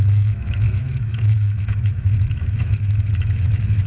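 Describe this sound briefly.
Suzuki Samurai's engine running with a steady low drone as the 4x4 pulls away from a stop and drives along the road.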